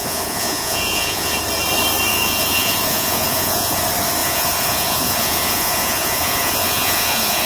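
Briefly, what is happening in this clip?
Large sawmill band saw ripping lengthwise through a log, a steady loud hissing whine of the blade in the wood.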